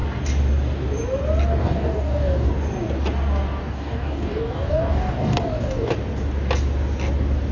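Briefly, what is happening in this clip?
Electric drive motor of a Crown order picker whining up and down in pitch as the truck speeds up and slows, over a steady low hum, with scattered clicks. It is running on freshly replaced load wheels, smooth with no clunking.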